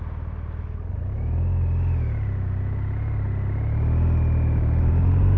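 Touring motorcycle engine pulling away through a turn and accelerating, its drone growing louder in two steps. A thin high whine wavers over it, with wind and wet-road noise.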